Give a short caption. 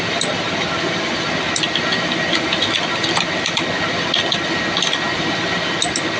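Scattered clicks of a computer mouse, some in quick pairs, over a faint steady hiss of room tone.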